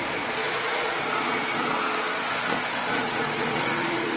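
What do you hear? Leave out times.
Corded electric jigsaw cutting into the top panel of a speaker cabinet, its motor and blade running steadily.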